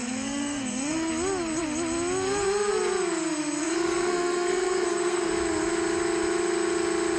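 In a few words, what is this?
quadcopter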